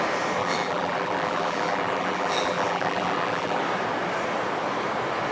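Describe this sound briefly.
Steady, even roar of city background noise, with no distinct events.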